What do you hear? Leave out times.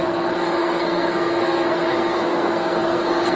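Diesel engine of a Mack boom crane truck running steadily while the crane hoists a heavy netted load.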